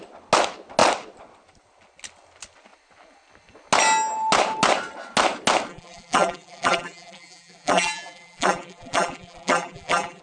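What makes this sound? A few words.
pistol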